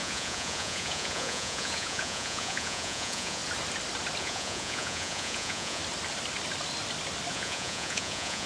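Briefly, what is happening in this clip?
A small rocky creek trickling into a shallow pool: a steady rush of running water with scattered small drips and plinks.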